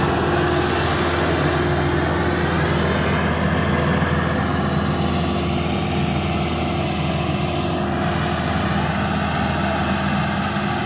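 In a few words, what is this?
combine harvester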